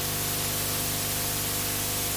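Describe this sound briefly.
Steady electrical mains hum with tape hiss, unchanging throughout, with no other sound: the empty soundtrack of a silent film transfer.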